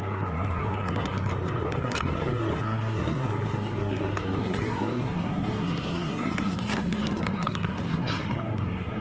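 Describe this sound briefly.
Small motorcycle engine running steadily under way, with wind and road noise.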